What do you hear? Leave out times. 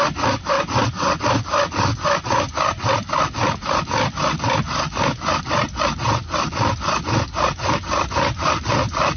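Bow drill friction fire: a paracord bow spinning a mullein spindle back and forth in a cedar hearth board.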